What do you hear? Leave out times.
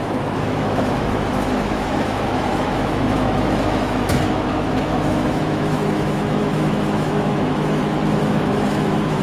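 Windsor box fan running, a steady rush of air with a low motor hum.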